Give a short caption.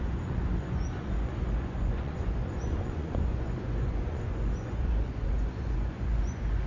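Distant heavy construction machinery, an excavator among it, running as a steady low rumble with an engine hum.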